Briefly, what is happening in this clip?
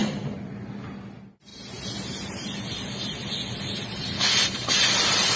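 Steam hissing out of a pressure cooker's weighted valve as it is released by hand, with the beans inside up to pressure.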